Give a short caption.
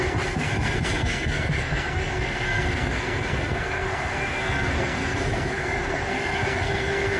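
Passenger train rolling past, a continuous rumble with a faint steady whine.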